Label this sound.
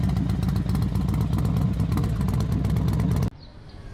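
motorcycle engine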